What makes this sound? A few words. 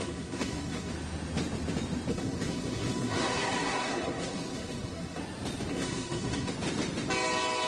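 freight train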